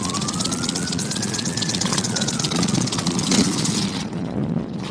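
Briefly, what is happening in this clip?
Many motorcycle engines running together as a group ride pulls off.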